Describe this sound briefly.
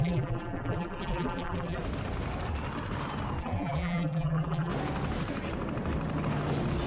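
Combat-footage soundtrack of aircraft engines droning, mixed with gunfire and booms.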